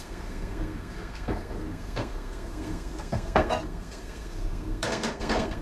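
Kitchen handling sounds: a few soft knocks, then a ceramic mug set down on a stainless-steel draining board with a sharp knock and short ring about three and a half seconds in, and a brief clatter near the end as a glass jar is picked up.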